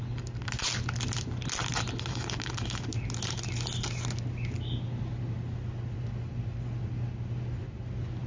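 Clear plastic wrapping on a pack of photo cards being torn open and crinkled, with two sharp cracks about a second and a half and one and a half seconds in. The crackling stops about four seconds in.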